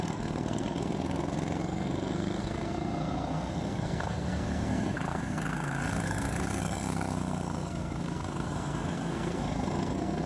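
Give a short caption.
Several racing lawn tractors' small engines running hard at once, their pitches rising and falling as they throttle up and back through the laps.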